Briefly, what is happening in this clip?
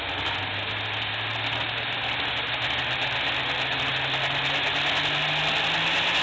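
International Harvester 966 pro stock pulling tractor's diesel engine revving up under full load as it pulls the sled.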